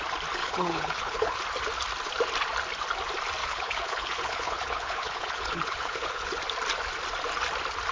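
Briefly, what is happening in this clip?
Shallow water trickling steadily through a muddy ditch.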